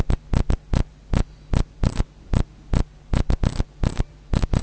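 Irregular sharp clicks, about four a second, like static crackle, over a steady low hum.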